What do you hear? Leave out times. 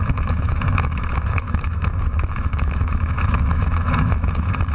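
Mountain bike riding fast over dirt and rough road, heard from a handlebar-mounted camera: steady wind rumble on the microphone with a constant fine rattle and tyre noise from the bike on the rough ground.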